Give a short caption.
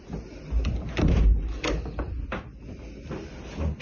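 An interior door being handled as someone walks through: latch clicks and knocks, a dull thump.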